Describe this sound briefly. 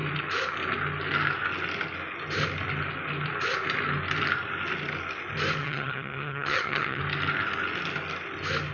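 Battery-powered plastic toy train running around its plastic track: a steady whirr from its motor and gears.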